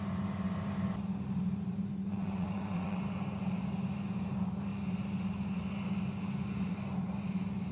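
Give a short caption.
Airbrush spraying black primer.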